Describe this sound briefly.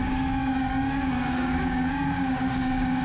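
A motor running at a steady, slightly wavering pitch.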